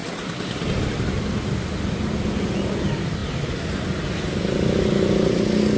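Motorcycle engines running close by in street traffic, growing louder about half a second in. The engine note builds toward the end and drops away suddenly.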